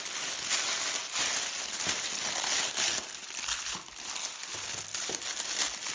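Clear plastic packaging film crinkling and crackling as hands pull and crumple it off a boxed toy, a continuous rustle with many irregular sharp crackles.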